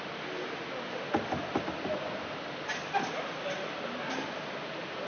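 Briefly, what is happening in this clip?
Echoing gym hubbub of indistinct voices with scattered sharp knocks.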